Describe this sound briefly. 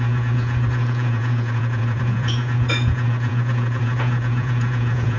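A steady low hum.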